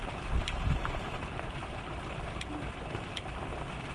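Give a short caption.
Steady outdoor hiss with irregular low gusts of wind buffeting the microphone. A few faint clicks come from metal tongs worked in the steel top of a small wood-burning rocket stove.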